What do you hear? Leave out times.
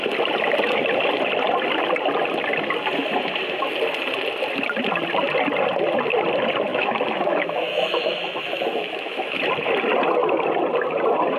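Underwater sound picked up through a diving camera: a steady rushing and gurgling.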